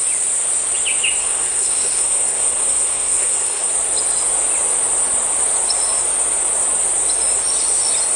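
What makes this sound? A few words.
insect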